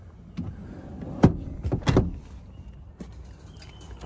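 Several sharp knocks and clicks of a small hatchback's interior fittings being handled, the loudest about one and a half seconds in and two more close together around two seconds.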